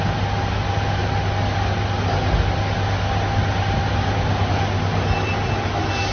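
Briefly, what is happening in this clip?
IFE Metis-HS traction passenger lift heard from inside the car while travelling down at its rated 210 m/min: a steady rumble with a low hum and a thin, steady whine.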